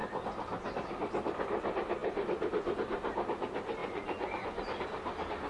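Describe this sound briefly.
Ivatt Class 2MT steam locomotive hauling its train away.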